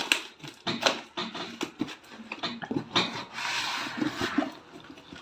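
A plastic courier mailer around a box rustling and crinkling as hands turn the parcel over, with scattered light knocks and taps. A longer stretch of rustling comes about three seconds in.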